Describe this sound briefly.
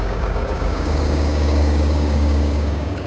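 Diesel engine of a Kässbohrer PistenBully snow groomer running with a steady low drone, its pitch and loudness shifting a few times.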